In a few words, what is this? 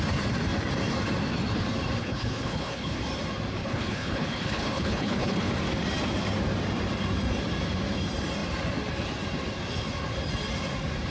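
freight train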